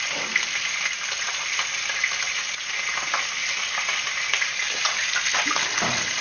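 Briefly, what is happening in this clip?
Fish frying in hot oil in a skillet: a steady sizzle with scattered small pops and crackles.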